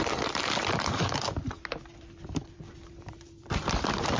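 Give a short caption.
Plastic bag of shredded mozzarella crinkling and crackling as it is handled and shaken out. The sound comes in two long spells with a short pause between.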